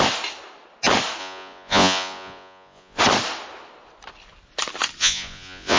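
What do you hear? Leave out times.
Glock 17 9mm pistol fired in a long string of about two dozen shots. A quick pair comes first.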